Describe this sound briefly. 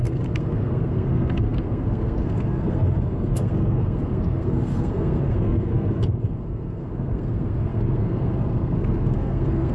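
Car driving on the road, heard from inside the cabin: a steady low rumble of road and engine noise.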